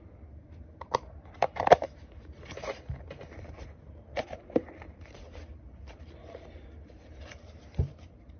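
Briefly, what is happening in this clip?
Hard plastic parts of a Milwaukee M18 orbital sander's dust canister with HEPA filter being handled and fitted together: irregular clicks, knocks and rubbing.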